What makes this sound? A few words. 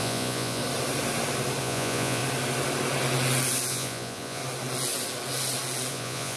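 pressure washer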